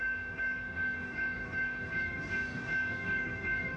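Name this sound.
crossing bell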